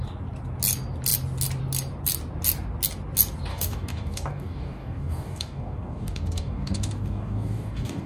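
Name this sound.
ratchet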